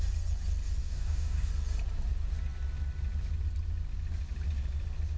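Boat's outboard motor running at a steady idle, heard as a constant low rumble.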